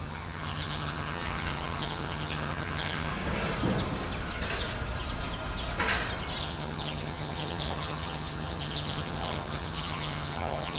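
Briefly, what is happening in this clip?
Short bird calls repeating again and again over a steady low background rumble, with a few sharp knocks.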